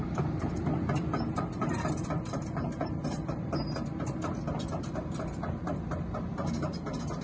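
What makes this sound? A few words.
excavator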